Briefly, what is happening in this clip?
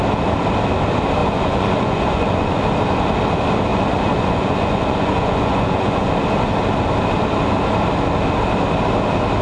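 Ultralight aircraft's engine and propeller running steadily in flight, heard from inside the cockpit: a loud, even drone with a few steady tones through it.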